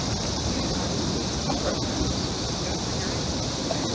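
Evening insect chorus: a steady, high-pitched drone, with a fainter, evenly repeating pulse above it.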